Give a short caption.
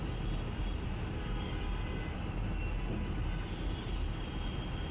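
Steady low rumble with a hiss over it, a constant background noise with faint high tones coming and going.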